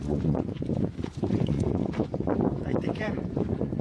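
Mostly a man's speech, with wind noise on the microphone.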